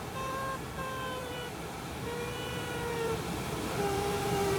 Hasselt, Belgium - gliding flight
recording of a gliding flight around kievit airport (Hasselt) in aircraft Twin Astir II. Recorded with zoom H5 This recording has been edited to a 15min. piece.
6 May 2017, 14:26